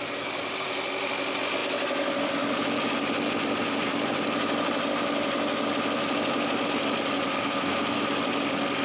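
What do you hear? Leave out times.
Toyota 20-valve 4A-GE four-cylinder engine running on a test stand.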